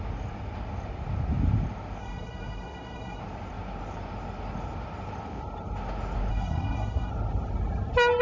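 Twin EMD WDG-4 diesel-electric locomotives, with two-stroke V16 engines, running as they approach hauling a loaded freight train: a steady low rumble that grows louder toward the end. A brief, loud pitched sound cuts in near the end.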